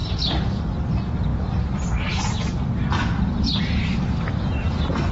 Rue de Bourbuel, Niévroz, France - A walk along the street
birds, cars, tractor, sound of my footsteps on the pavement.
Tech Note : Sony PCM-M10 internal microphones.